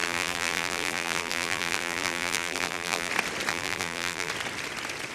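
Congregation applauding, a dense patter of many hands clapping that slowly dies down toward the end.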